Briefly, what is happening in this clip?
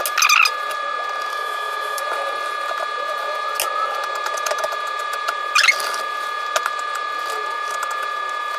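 Fillet knife cutting through a large grouper's skin and flesh on a wooden board.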